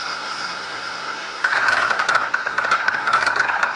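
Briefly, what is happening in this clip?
Zenair 701 light aircraft landing on a rough dirt strip: the engine runs at low power with wind rushing past.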